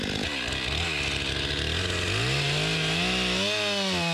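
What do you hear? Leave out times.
Chainsaw running at high revs, cutting through dead, dry oak.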